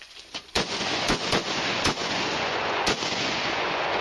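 Shotgun volley at a pair of incoming mallards: five sharp shots over about two and a half seconds, the middle ones close together, which bring down both ducks. A loud steady rushing noise runs under and after the shots.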